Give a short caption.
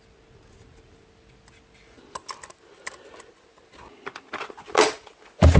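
Bosch GBH 4 DFE rotary hammer test-run after repair.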